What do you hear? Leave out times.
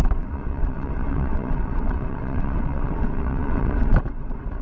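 Wind rushing over the microphone of a Cycliq Fly12 handlebar camera, with tyre noise, as a bicycle rolls along a paved road.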